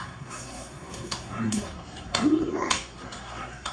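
Brief bits of speech with a few sharp clinks of metal spoons and forks against ceramic dinner plates during a meal.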